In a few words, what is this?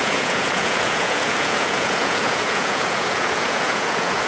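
rain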